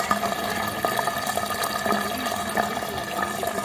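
Water running steadily down a PVC standpipe drain in an aquaponics gravel grow bed, with small irregular drips, over a steady hum.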